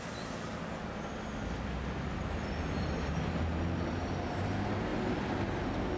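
Street traffic noise, with a heavy vehicle's engine rumbling and growing louder from about one and a half seconds in.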